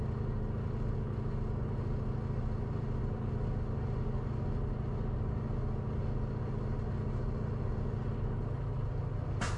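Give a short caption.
Diesel semi truck idling: a steady low rumble.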